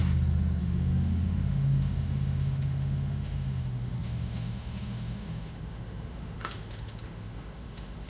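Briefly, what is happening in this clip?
Aerosol spray paint cans hissing as paint is sprayed onto the surface of a tub of water for hydro dipping.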